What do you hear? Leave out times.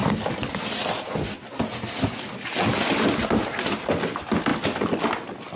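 A German shepherd pawing, scratching and pushing at a cardboard box, with irregular scraping and thumps and plastic ball-pit balls knocking about.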